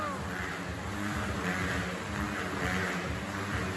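Motorcycles running inside a steel-mesh globe of death, their engines a dense, pulsing drone.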